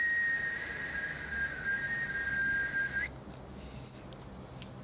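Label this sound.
whistle tone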